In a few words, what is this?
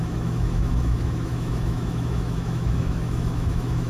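room tone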